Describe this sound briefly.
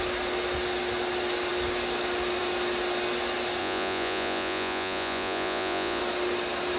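Electric drywall sander and its shop vacuum running continuously, drawing dust from a popcorn ceiling through the hose.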